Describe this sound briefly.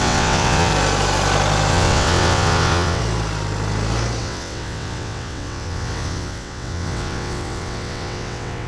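Compact sidewalk tractor's engine running close by as it clears snow with its front plow blade.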